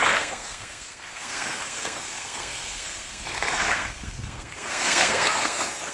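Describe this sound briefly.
Edges scraping and hissing as they side-slip across thin, lumpy early-season snow, with wind on the microphone. The scrape swells into louder surges several times.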